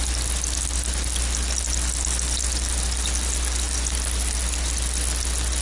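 Seltzer fizzing in a glass: a steady, fine crackle of tiny carbonation bubbles popping at the surface, with one slightly sharper pop a little over two seconds in.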